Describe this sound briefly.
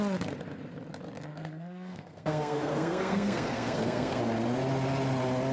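Mini Countryman WRC rally car's 1.6-litre turbocharged four-cylinder engine revving hard at full attack on a gravel stage, its pitch repeatedly rising and falling.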